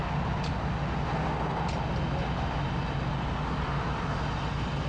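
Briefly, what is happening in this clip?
Steady low hum of an idling vehicle engine over road traffic noise, with indistinct voices in the background.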